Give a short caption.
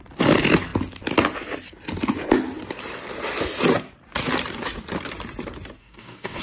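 Packing paper and plastic wrap crinkling and rustling in irregular bursts as a shipped potted plant is unwrapped by hand, with some tearing.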